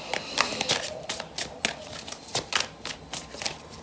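A deck of tarot cards being shuffled by hand: an irregular run of crisp card clicks and slaps, about three or four a second.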